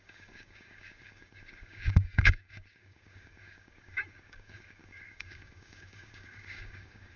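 Snowboard scraping and sliding over packed snow, with two loud knocks close together about two seconds in and a smaller click a couple of seconds later.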